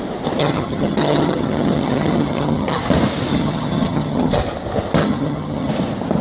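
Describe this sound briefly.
Setti Fireworks aerial shells bursting in quick succession: sharp bangs over a continuous rumble and crackle.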